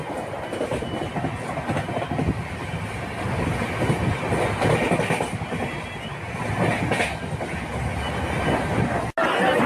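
Passenger train running along the track, heard from inside the carriage as a steady rumble of wheels and body noise. It cuts off abruptly about nine seconds in, and people talking take over near the end.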